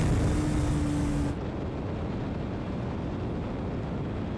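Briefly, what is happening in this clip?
Motorcycle at high speed: a steady high-revving engine note over heavy wind rush.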